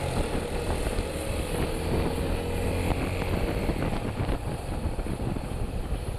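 Motorcycle engine running at road speed while riding, mixed with ragged wind rumble on the microphone.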